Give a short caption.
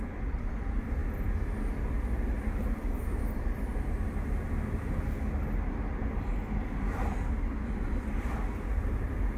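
Steady low rumble of a Nissan X-Trail being driven, heard from inside the cabin: tyre noise on the road and the engine running at cruising speed, with no sudden changes.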